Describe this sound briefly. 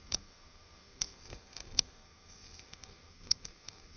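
Scattered small clicks and taps.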